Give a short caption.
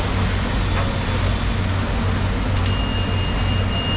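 A steady low mechanical hum under a continuous noisy background.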